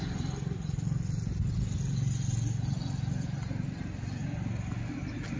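An engine running steadily with a low, even hum.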